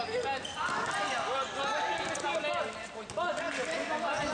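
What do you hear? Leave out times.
Basketball dribbled on a wooden gym floor during a game, the bounces mixed with players and the bench shouting in a reverberant hall.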